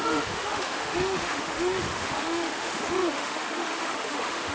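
Shallow stream running over rocks, with a series of short hooting calls on top, about one every half second to a second.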